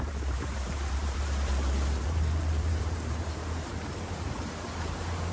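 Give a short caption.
Pickup truck's tyres ploughing through shallow water, a steady loud rush of splashing spray over a low, steady drone from the vehicle.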